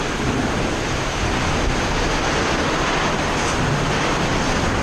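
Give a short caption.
Sea surf washing against the rocks of a sea cave.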